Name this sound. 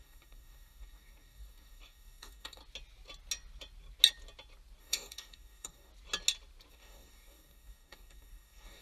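wrench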